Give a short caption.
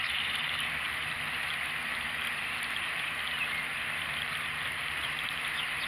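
Water running steadily from a garden hose into a plastic watering can and spilling over into a puddle, with a cat lapping at the water at the top of the can in spells of quick wet ticks.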